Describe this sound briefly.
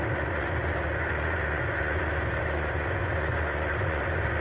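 Single-engine light aircraft's engine and propeller running steadily in flight, a constant low drone with rushing noise, heard from inside the cockpit.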